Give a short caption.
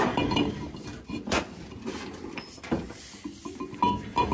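Metal hand tools and pipe parts clinking and knocking at irregular moments as they are handled and set down, with short scraping between.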